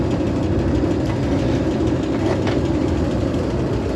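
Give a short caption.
Small homemade forge running with a steady, loud roar of forced-draught fire as a knife blade is heated for hardening.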